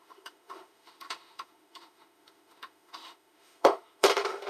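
Ring light parts being handled during assembly: scattered light clicks and taps, then a sharp loud knock about three and a half seconds in, followed by a short rattling scrape lasting about half a second.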